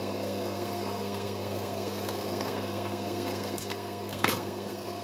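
Kitchen stand mixer motor running steadily at low speed as it beats sugar, butter and eggs. A few sharp cracks of eggshells broken on the bowl, the loudest about four seconds in.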